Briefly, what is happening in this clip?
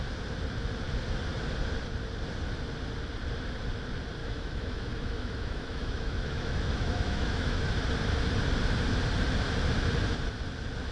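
Steady rushing wind noise on the microphone, with a faint steady hum underneath.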